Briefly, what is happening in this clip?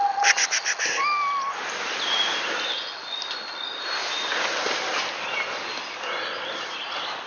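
Birds calling.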